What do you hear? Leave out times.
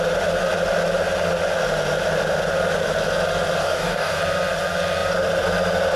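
Blade 350QX quadcopter's electric motors and propellers whirring steadily, heard close up from the GoPro mounted on the airframe.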